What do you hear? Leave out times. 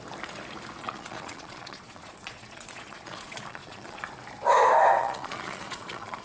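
A pan of canjica (white hominy corn in milk, condensed milk and coconut milk) simmering and bubbling while it is stirred with a silicone spatula, with faint light taps against the pan.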